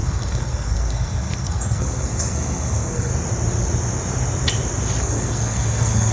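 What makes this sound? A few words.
insects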